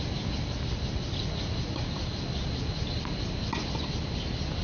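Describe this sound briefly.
Tennis balls being hit with rackets and bouncing on a hard court.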